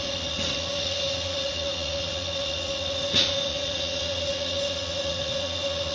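Car wash machinery running: a steady mechanical hum with a constant high whine over a low rumble, and a single sharp click about three seconds in.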